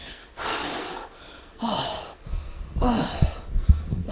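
A young man panting hard, out of breath after running: four heavy breaths with short voiced gasps, a low rumble under the later ones.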